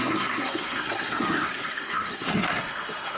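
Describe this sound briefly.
A toilet flushing.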